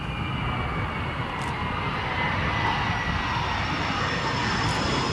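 F-35 fighter jet's engine heard on landing: a steady jet rush with a high whine that slowly falls in pitch.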